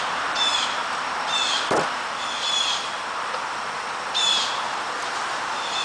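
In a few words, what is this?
knife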